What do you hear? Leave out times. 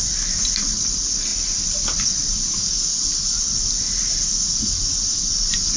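Steady, high-pitched hiss of a chorus of insects, with a few faint clicks.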